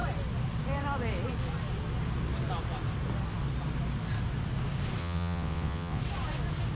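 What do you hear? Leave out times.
Busy market ambience: scattered voices and chatter over a steady low rumble.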